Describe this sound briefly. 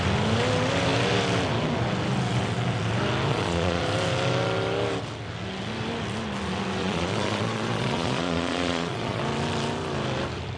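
The engines of several full-size demolition derby cars running and revving at once, their overlapping pitches rising and falling as the drivers accelerate and back up across the arena.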